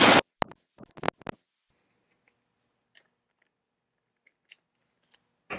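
Cordless drill/driver driving a screw into an aluminium saw guide, its motor whining, then stopping suddenly under half a second in. A few sharp clicks of handling follow, then near-quiet until the drill starts up again near the end.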